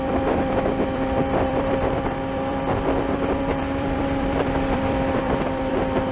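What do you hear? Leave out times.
Yamaha R6 inline-four engine running steadily at cruising revs, with wind rushing over the microphone. Its note sinks slightly.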